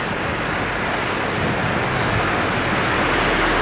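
Surf washing on the shore, a steady rushing noise that slowly swells.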